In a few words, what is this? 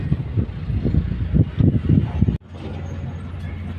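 construction vehicles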